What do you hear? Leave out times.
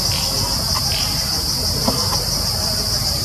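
Steady, high-pitched insect chorus over a low rumble.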